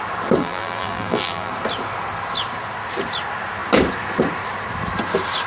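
A pickup truck's cab door being shut and opened, with sharp latch clunks and thuds. The loudest comes about three and a half seconds in, with another just after it and a smaller one near the start.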